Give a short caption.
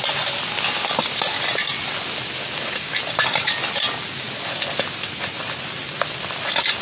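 Dry, fresh snow crunching in clusters of sharp crackles as it is scooped and pressed by hand, over a steady hiss.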